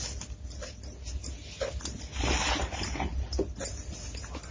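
Blouse fabric rustling as it is handled and folded on a table, with a few light scrapes and taps; the loudest rustle comes about two to three seconds in.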